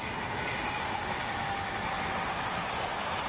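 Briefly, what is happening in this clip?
Long intermodal container freight train, hauled by an electric locomotive, passing at speed.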